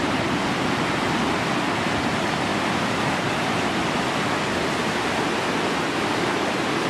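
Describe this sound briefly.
Loud, steady rushing of a white-water mountain stream tumbling over rocks.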